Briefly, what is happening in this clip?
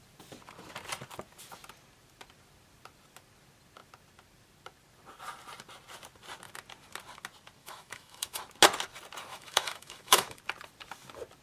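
A cardboard retail box being opened and its clear plastic tray slid out: irregular crinkling and rustling of plastic and cardboard in short bursts, with a few sharp clicks, loudest in the later part.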